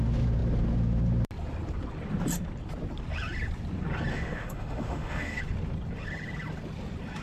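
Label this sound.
outboard motor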